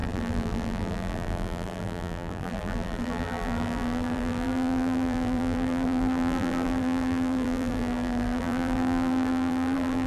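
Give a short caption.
Kawasaki Ninja 400 parallel-twin engine pulling steadily at highway speed, loud over heavy wind noise on the microphone.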